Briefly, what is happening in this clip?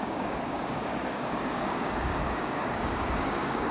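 Steady rush of river water pouring over a weir.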